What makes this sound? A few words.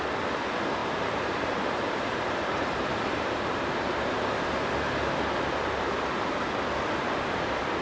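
river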